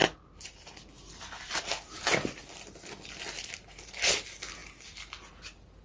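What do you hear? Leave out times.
Thin plastic packaging film crinkling in the hands as a small drone accessory is unwrapped: faint, scattered crackles.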